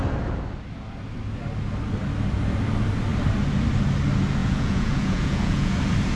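Outdoor wind ambience fades out about half a second in. It gives way to a steady low machinery hum with a few held low tones, heard inside a parked airliner's cabin.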